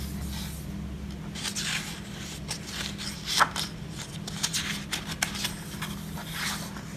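Soft rustling and scraping of the paper pages of a hardcover picture book being handled and turned, in a few faint scattered bursts over a low steady hum.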